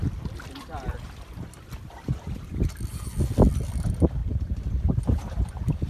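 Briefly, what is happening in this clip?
Wind buffeting the microphone on an open boat.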